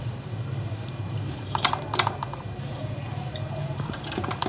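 Light clicking and tapping of cooking utensils against a pot during biryani layering, in two short clusters about two seconds in and near the end, over a steady low hum.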